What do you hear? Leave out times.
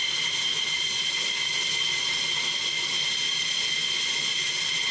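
F-15E Strike Eagle's jet engines idling: a steady high-pitched whine over a rushing hiss.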